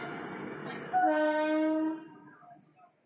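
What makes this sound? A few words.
train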